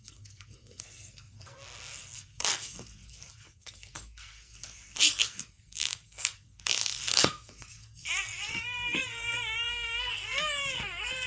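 A long latex modelling balloon being swung and batted about, giving a string of sharp rubbery knocks and swishes, the loudest about four and a half seconds in. For the last few seconds a toddler whines in a high, wavering voice.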